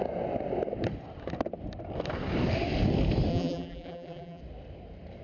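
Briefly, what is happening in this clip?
Skateboard wheels rolling fast on the wooden MegaRamp, heard from a camera on the rider. The rolling sound swells and fades in several long passes, broken by a few sharp knocks of the board hitting and landing.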